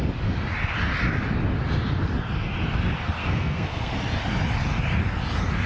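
Steam tank locomotive hauling passenger coaches past under steam: a loud, steady rumble with a rush of exhaust that swells now and then.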